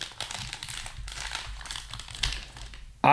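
Foil trading-card pack wrapper crinkling as it is handled and the cards are slid out, a run of faint crackles.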